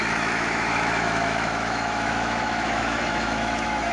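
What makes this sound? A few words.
tractor engine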